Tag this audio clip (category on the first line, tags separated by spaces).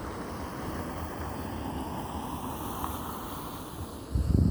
Sound effects > Vehicles
car engine vehicle